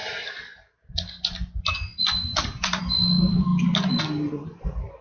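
Typing on a computer keyboard: a run of about a dozen uneven keystrokes, starting about a second in.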